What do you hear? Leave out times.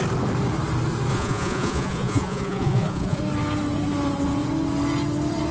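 Car engines revving hard as cars race past on a track straight, one after another. The engine pitch climbs through the gears and drops as each car goes by.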